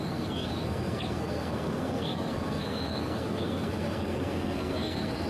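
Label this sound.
bird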